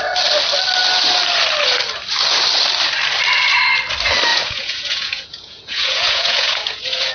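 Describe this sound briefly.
Dry fallen leaves rustling and crunching as they are scooped up and crumpled by hand, with chickens clucking now and then.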